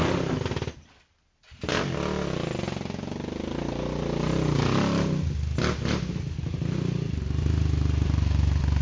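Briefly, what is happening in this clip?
Yamaha YFZ450 quad's single-cylinder four-stroke engine running, with repeated throttle blips and revs that rise and fall.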